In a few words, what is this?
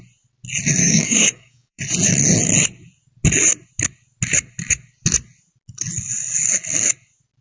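scraping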